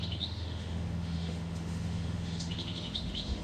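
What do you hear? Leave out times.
Small songbirds chirping and twittering, many short high calls in quick runs throughout, over a steady low hum.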